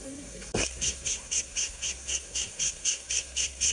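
A series of short, high chirping calls repeated evenly about four times a second, beginning about a second in just after a sharp click.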